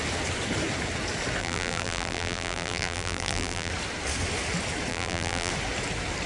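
Low sea waves washing and breaking over dark volcanic shore rocks, a steady surf wash with a low rumble underneath.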